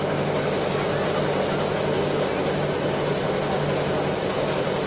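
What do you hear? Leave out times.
Steady, unchanging engine drone, with faint crowd chatter underneath.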